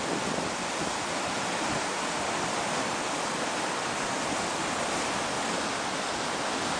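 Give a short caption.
A muddy river in full flood, its fast churning water rushing steadily.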